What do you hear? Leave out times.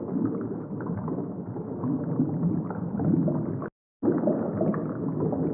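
Muffled underwater ambience: steady churning water noise with a gurgling texture.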